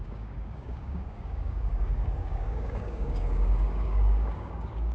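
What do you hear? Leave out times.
A car driving past close by.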